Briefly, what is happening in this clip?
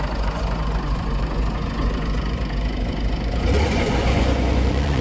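Iveco 8210M22.10 13.8-litre naturally aspirated six-cylinder marine diesel running on a test stand.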